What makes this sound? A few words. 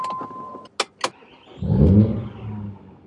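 car engine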